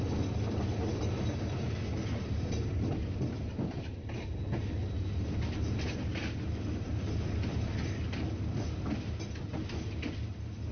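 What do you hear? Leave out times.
Diesel-electric locomotive running along the track, its engine giving a steady low drone, with the wheels clicking over rail joints a few times.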